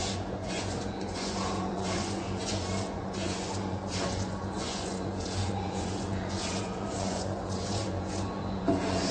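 Wooden spatula scraping and stirring roasted gram flour (besan) around a pan as sugar syrup is worked in, a dry rasping scrape repeated every half second or so.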